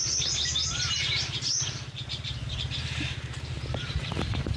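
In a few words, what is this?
birds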